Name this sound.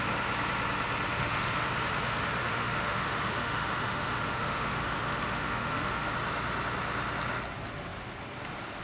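fire engine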